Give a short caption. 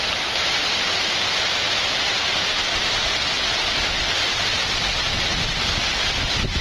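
Hurricane wind and heavy rain: a loud, steady hiss.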